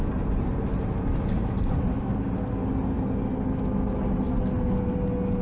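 Solaris Urbino 12 city bus under way, heard from inside the cabin: engine and drivetrain running steadily over a low road rumble. A faint whine holds steady and dips slightly in pitch near the end.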